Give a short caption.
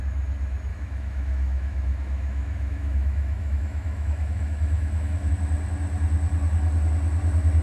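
Diesel freight train approaching, its deep engine rumble growing steadily louder.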